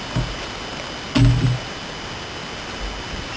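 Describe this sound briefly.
Blade scraping a deer hide: a few short scraping strokes.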